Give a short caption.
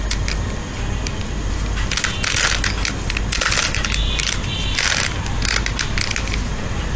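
A plastic 3x3 Rubik's cube being turned by hand: its layers click and clack in quick irregular bursts of several turns.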